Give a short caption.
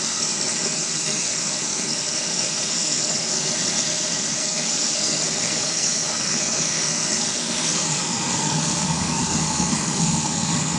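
Water spraying under pressure from a leaking pipe fitting by the water meter, a steady loud hiss with a low rumble beneath it.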